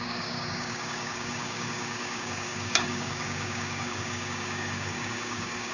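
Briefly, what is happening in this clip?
Kanazawa evaporative air cooler's fan running with a steady hum.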